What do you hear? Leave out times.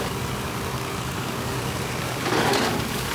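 Bulldozer's diesel engine running steadily under irregular clanking and scraping.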